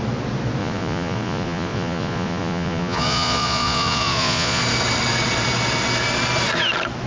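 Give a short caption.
Steady shop background hiss.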